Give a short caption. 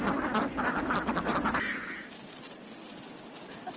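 A huge flock of domestic ducks quacking all at once in a dense, continuous din.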